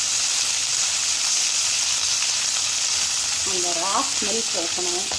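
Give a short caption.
Butter sizzling steadily in a nonstick pan as a spatula stirs, with sliced onions frying in it later on. A single sharp click sounds a little before the midpoint.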